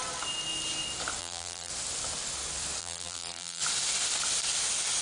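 Chopped onions and green chillies sizzling in hot oil in a nonstick kadhai as they are fried with salt and turmeric, a silicone spatula stirring them with a few light taps. The sizzle grows louder about two-thirds of the way in.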